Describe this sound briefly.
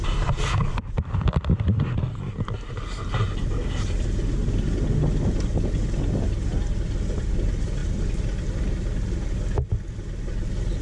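Boat engine running with a steady low rumble.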